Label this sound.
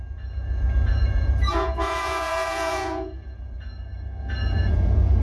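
train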